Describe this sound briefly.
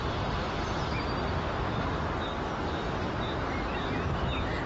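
Steady low rumble of a taxiing airliner's jet engines heard from afar.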